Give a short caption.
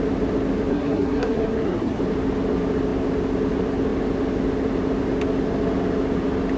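Steady drone heard from inside a car idling in stopped traffic.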